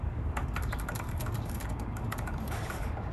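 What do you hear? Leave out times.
Pet budgies moving about: scattered small clicks, taps and scratches, with a few short rustling bursts, over a low steady hum. No chirping stands out.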